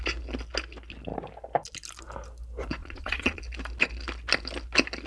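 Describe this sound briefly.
Close-miked mouth sounds of someone eating Korean braised chicken (jjimdak) and wide glass noodles: chewing, with a dense run of small sharp clicks and smacks.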